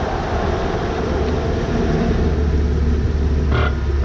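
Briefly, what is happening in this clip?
Road and wind noise from a truck's front wheel while driving, a heavy low rumble throughout.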